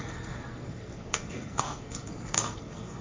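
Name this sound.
chewing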